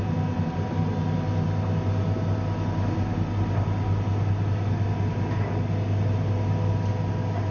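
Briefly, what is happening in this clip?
Pellet snack extrusion line running: a steady machine drone from the extruder and shaping-roller motors, with a strong low hum and several steady tones above it.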